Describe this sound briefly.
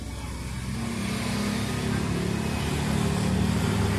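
A motor vehicle approaching along the road.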